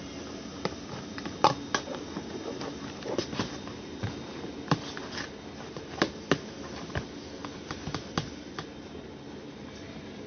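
Sticky homemade glue slime pressed against the sides of a clear plastic container to lift leftover glue: irregular sharp clicks and small snaps as it sticks and pulls away from the plastic.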